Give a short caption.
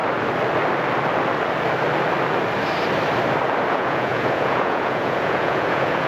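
Onboard sound of an RC Sky Surfer foam glider.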